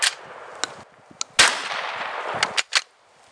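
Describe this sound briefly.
12-gauge bolt-action shotgun, a J.C. Higgins 583.20, firing several shots with shot pellets clanging on steel plates.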